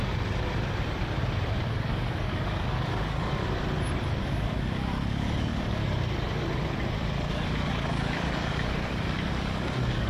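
Steady riding noise from a Honda Vario 125 scooter's single-cylinder engine and CVT moving slowly through traffic on a wet road, with a low rumble and road noise from the surrounding cars and trucks.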